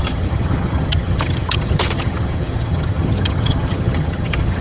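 Insects trilling steadily at a high pitch in the background, with a few sharp snaps and rustles of footsteps on the forest floor, about one, two and three and a half seconds in.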